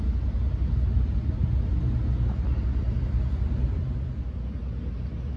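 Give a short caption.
Low, steady outdoor rumble of street ambience, with no distinct events standing out.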